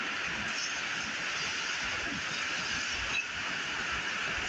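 Jet of water from a garden hose spraying onto a wet, muddy concrete floor: a steady hiss and splash as flood mud is washed off.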